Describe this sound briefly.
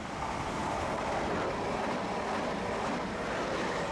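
A train's horn gives one short, loud toot.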